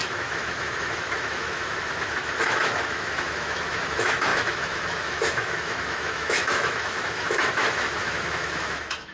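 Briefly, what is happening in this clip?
A bamboo strip is pulled through a satay-skewer machine's feed rollers and forced through a four-hole cutting blade, splitting into four skewers.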